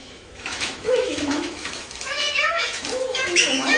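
Parrot talking in a high, speech-like voice, several short babbled phrases, typical of an Indian ringneck parakeet mimicking words.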